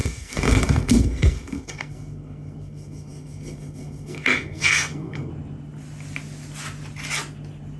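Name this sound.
water tap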